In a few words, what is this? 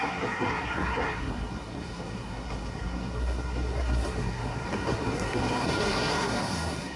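crossing bell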